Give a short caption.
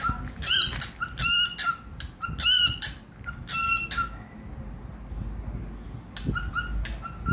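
Cockatiel singing: quick runs of short, repeated chirping whistles with sharper, louder squawk notes mixed in, in three long phrases broken by brief pauses.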